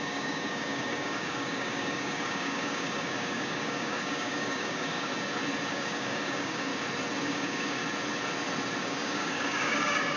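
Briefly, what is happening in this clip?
DeWalt portable band saw running and cutting through a metal bar, a steady motor hum with a high whine and hiss from the blade.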